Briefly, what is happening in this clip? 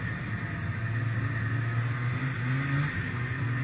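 Snowmobile engine running under way, its pitch rising and falling as the throttle is worked.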